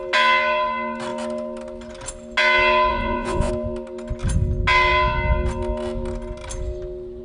Carreira de S.Francisco 7O5O-16O Montemor-o-Novo - Campanário
Montemor-o-Novo, Portugal, June 2014